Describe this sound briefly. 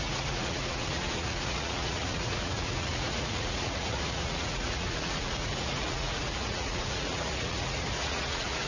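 Steady rain: an even, unbroken hiss of falling rain.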